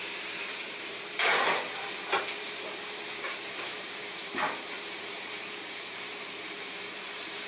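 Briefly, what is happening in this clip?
Ground venison sizzling as it browns in a hot skillet, a steady frying hiss. A utensil scrapes and knocks against the pan now and then as the meat is broken up.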